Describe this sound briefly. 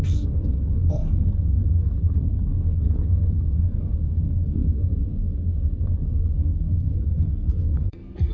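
Car road noise heard from inside the cabin while driving: a loud, steady low rumble of engine and tyres.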